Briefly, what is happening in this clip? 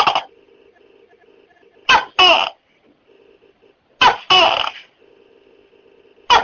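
Tokay gecko calling.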